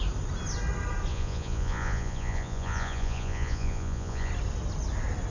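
Crickets trilling steadily at a high pitch, quiet, with a few faint scattered scrapes and clicks.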